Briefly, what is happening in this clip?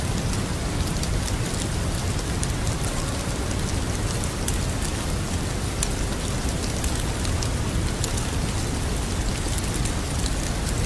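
Steady rain ambience: an even hiss of rainfall with a fine patter of drops.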